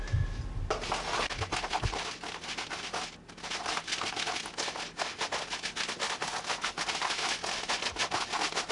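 A few dull knocks, then a spatula stirring sticky caramel-coated popcorn in a disposable aluminium foil pan: a dense, irregular crackling and crinkling from the foil and the coated kernels.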